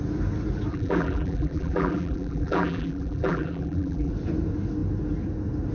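Four sharp knocks about three-quarters of a second apart over a steady low hum, with a short click near the end.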